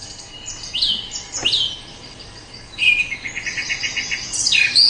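Birds singing: two quick chirps about a second in, a rapid trill of repeated notes around the three-second mark, then more chirps near the end.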